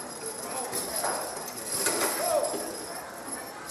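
Team of draft horses stepping on a dirt track, their hooves knocking and harness chains jingling, with crowd voices behind.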